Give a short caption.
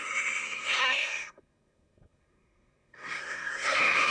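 Guanaco calls.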